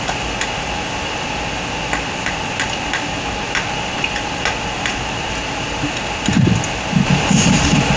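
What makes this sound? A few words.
room noise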